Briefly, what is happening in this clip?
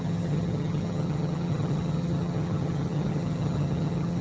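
Vans RV-10's piston engine and propeller droning steadily, heard from inside the cockpit.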